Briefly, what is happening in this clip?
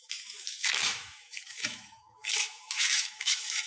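Crinkling, tearing noise of something crisp being handled.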